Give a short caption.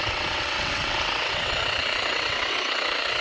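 SKIL SW1E3475CA 20V brushless cordless reciprocating saw cutting through a log. It starts at once and runs steadily, the blade rasping rapidly back and forth through the wood.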